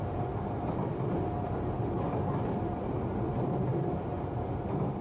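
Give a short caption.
Yokohama Municipal Subway 3000A-series car (Mitsubishi GTO-VVVF drive) running at steady speed, heard from inside the car. Wheel and track rumble with clicks over rail joints, and a steady high hum held through most of it.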